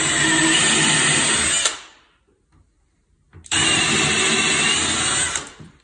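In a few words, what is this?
drill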